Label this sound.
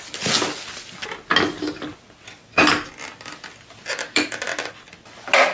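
fan assembly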